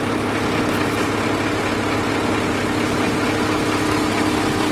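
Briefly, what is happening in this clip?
Heavy truck diesel engine idling steadily, an even running note with no revving.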